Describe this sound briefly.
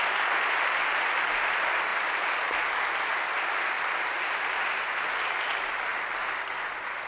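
Audience applauding.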